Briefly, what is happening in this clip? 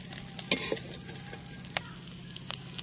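Snail meat frying in oil in an aluminium karahi over a wood fire.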